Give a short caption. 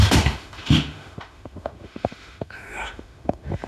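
Handling noise: a short rush.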